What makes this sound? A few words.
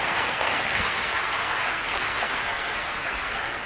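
crowd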